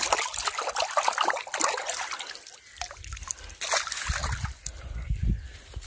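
Water splashing and sloshing as a small carp thrashes in a landing net in shallow water. The splashing is thick for the first couple of seconds, then comes in scattered bursts. A low rumble runs under the second half.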